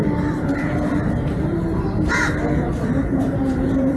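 A crow cawing once, loudly, about two and a half seconds in, over a steady background murmur.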